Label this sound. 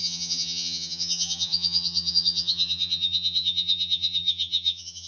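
lovebird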